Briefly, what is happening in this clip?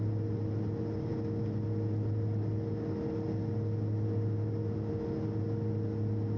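Cabin noise of a turboprop airliner in flight: a steady drone of engine and propeller, made of several low tones.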